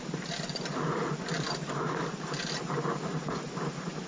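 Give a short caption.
Wrench and metal parts clinking and clicking at irregular intervals as a dirt bike's rear axle nut is tightened by hand.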